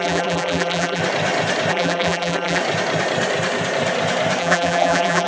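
A 4 hp Mietz & Weiss two-stroke hot-bulb oil engine running steadily, with an even, rapid beat.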